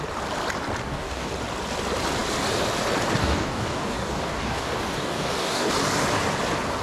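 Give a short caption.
Sea waves washing in.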